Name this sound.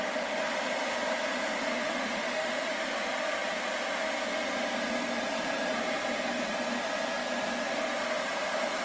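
hair dryer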